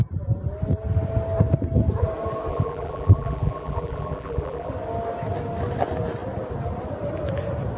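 Wind buffeting the microphone with a low rumble, under a steady, slightly wavering whine of several held tones that begins about half a second in.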